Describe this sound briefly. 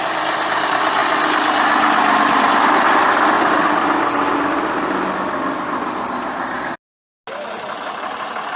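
London Transport RT double-deck buses' AEC diesel engines running as the buses pull away and drive past, heard in three short takes.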